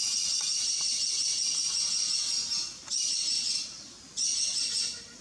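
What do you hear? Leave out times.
A rapid, high-pitched chattering call in three bouts.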